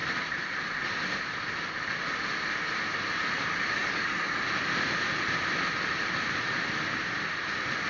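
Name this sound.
vehicle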